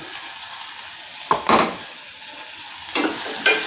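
Steady sizzling hiss of chicken and tomato cooking in a pressure cooker pan, with a sharp metal clink about halfway through, then a spoon clinking and scraping against the pot as stirring begins near the end.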